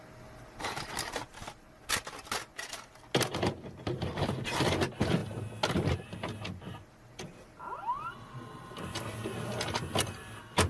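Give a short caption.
A videotape being loaded into a VCR: a run of clicks and knocks.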